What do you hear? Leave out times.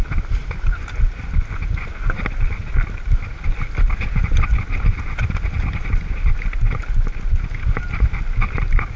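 Mountain bike riding over a rough, stony dirt track, heard through a camera carried on the rider: a constant low rumble full of quick, uneven jolts from the bumps, with a steadier rattle above it.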